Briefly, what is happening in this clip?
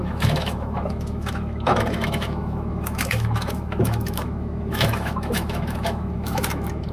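Plastic and glass drink bottles knocking and clinking as they are stacked onto the shelves of a small fridge: a scatter of irregular taps and clicks, over a steady low hum.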